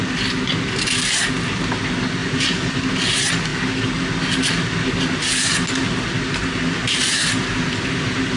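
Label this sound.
vegetable peeler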